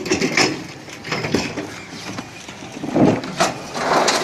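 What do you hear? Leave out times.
Irregular clattering and knocking of turmeric rhizomes being tipped from metal basins into a turmeric boiler's cooking drum.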